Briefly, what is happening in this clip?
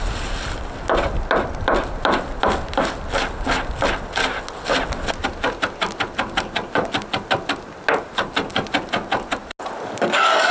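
Knife chopping fresh flat-leaf parsley on a cutting board.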